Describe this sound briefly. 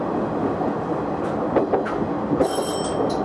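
KiHa 100 diesel railcar running along the track, a steady rumble of engine and wheels with a few sharp clicks as the wheels cross rail joints.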